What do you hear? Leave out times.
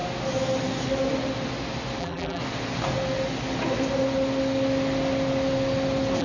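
CNC tube bending machine running as it bends a tube.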